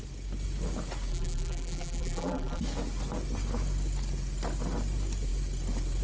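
Dough pieces being pushed off a metal tray into a pot of boiling water: a string of short knocks and plops, the loudest cluster about two and a half seconds in, over a steady low hum.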